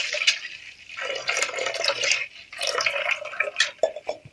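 Milk poured from a steel cup through a plastic tea strainer into an aluminium pot, splashing in three pours with brief pauses, then a few drips near the end.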